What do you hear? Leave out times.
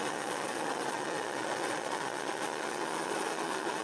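Massey Ferguson 7360 PL combine harvester running under load while harvesting on a slope: a steady drone of engine and threshing machinery.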